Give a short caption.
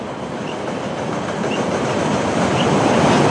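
Container freight train rolling across a steel truss rail bridge.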